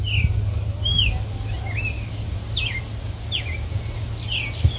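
A bird calling over and over, short chirps about one a second, some sliding down in pitch and some rising and falling, over a steady low rumble. A single knock comes near the end.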